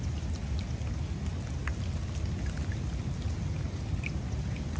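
Steady rain falling on a lake: an even hiss of rain with a low rumble underneath and scattered sharp ticks of single nearby drops.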